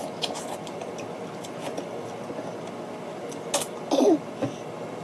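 Close-up eating sounds of snow crab: small clicks and wet smacks of chewing and sucking meat from the shell, with a louder click and a short sucking sound about four seconds in.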